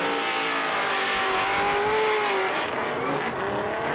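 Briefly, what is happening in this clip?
Several drift cars drifting together: high-revving engines rising and falling in pitch, over and across one another, with tyres squealing.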